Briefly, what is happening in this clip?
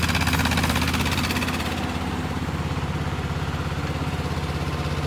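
Mini excavator's diesel engine running steadily, its noise swelling and easing in stretches as the machine digs.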